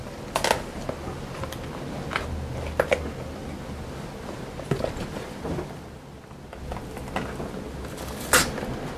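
Cardboard lens box being handled and slid open: scattered taps, scrapes and rustles of the box in the hands, the loudest scrape near the end.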